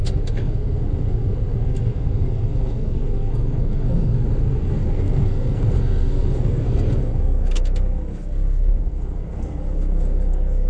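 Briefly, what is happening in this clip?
Car driving, heard from inside the cabin.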